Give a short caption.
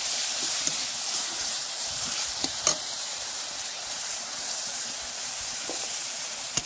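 Chopped onion and tomato sizzling in oil in a black iron kadai, with a steady hiss. A steel spatula stirs them, scraping and clinking against the pan at irregular moments.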